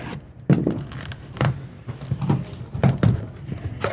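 A cardboard shipping case being opened and handled by hand: cardboard rustling and scraping, with several sharp knocks as the flaps and the boxes packed inside are moved.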